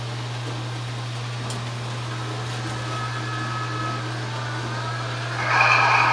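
Model railway locomotive running on the layout, its sound growing steadily over a constant low hum. About five and a half seconds in it jumps into a louder rush of sound with a high ringing tone.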